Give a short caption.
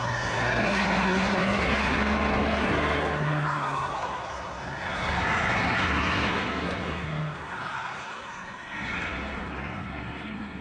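Remote-control toy wheel loader running, with a truck-like engine sound whose pitch rises and falls.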